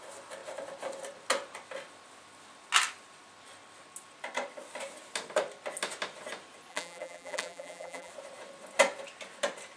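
Screwdriver undoing the screws of the circuit board inside a Denon DN-D4000 twin CD player: faint, irregular clicks and scrapes of metal, with a few sharper ticks.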